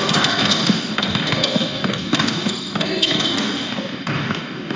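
Basketball dribbled rapidly and low on a hardwood gym floor, with quick, irregular bounces.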